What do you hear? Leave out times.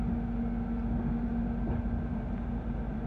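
Interior noise of the Jakarta airport rail link's electric train running at speed: a steady rumble of wheels on track with a constant low hum.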